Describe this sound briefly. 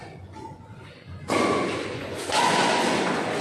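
Badminton rackets striking a shuttlecock in a doubles rally.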